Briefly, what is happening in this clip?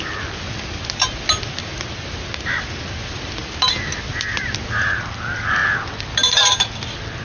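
Crows cawing repeatedly, with a few sharp cracks and pops from the wood fire under the spit-roasting chickens.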